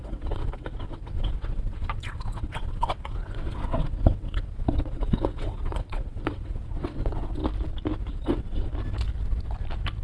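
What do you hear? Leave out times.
A person chewing a mouthful of food close to an ASMR microphone.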